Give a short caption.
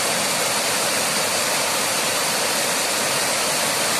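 Small waterfall pouring over a stone ledge into a pool: a steady rushing hiss of falling water.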